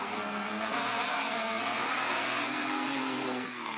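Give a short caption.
Rally car engines revving hard, the note climbing and dropping over and over through gear changes and lifts as the cars are driven flat out on a dirt stage. Several cars are heard one after another, each cut off abruptly by the next.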